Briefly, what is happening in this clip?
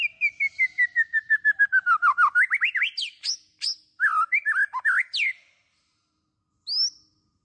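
White-rumped shama singing: a fast run of about twenty notes falling steadily in pitch.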